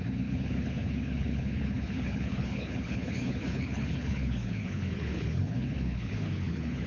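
Suzuki APV Arena's engine running, heard at the tailpipe as a steady, low exhaust note. Its pitch wavers a little about four to six seconds in.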